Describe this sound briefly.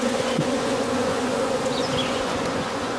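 Honey bees from an opened hive buzzing in a steady hum. Two light knocks come through it.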